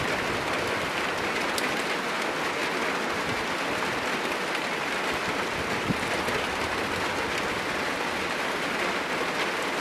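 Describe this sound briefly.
Heavy rain falling steadily on a roof, an even hiss of drops.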